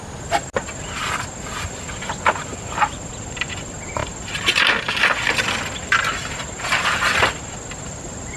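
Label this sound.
bamboo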